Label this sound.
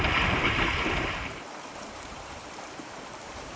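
splashing water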